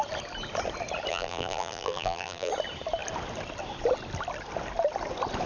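Water gurgling and lapping against a small fishing raft's hull, with irregular little splashes and plops.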